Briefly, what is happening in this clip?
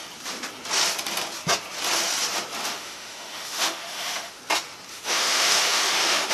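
Dry woven glass-fibre cloth rustling and swishing as it is spread over a Styrodur foam panel and smoothed flat by hand.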